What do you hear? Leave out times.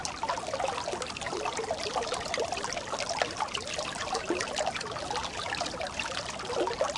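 A small brook babbling: a steady trickle of running water, full of small gurgles and splashes, going on without a break.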